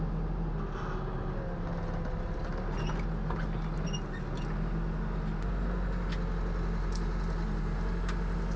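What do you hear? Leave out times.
Backhoe loader's diesel engine running steadily, heard from the operator's seat.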